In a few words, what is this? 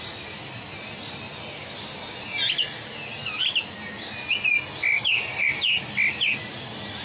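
bird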